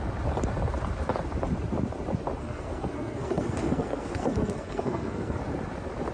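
A Jeep rolling slowly over a gravel road: a steady low rumble, with tyres crunching and stones popping in scattered clicks and knocks, and wind rumbling on the microphone.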